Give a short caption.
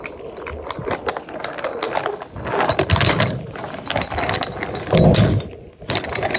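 Wooden toy trains clicking and clacking as they are pushed along wooden track and bumped against the track and each other, in irregular runs of taps and knocks.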